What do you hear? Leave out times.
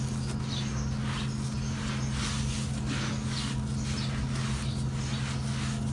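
Dry, gritty chunks of sand-and-cement floor mix being crushed and crumbled by hand: a dense run of sharp crunches and crackles as the chunks break and grit trickles down. A steady low hum runs underneath.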